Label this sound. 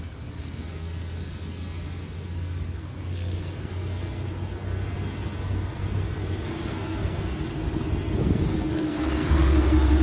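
truck engine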